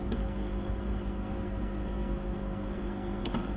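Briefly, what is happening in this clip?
A few sharp computer-mouse clicks, about four.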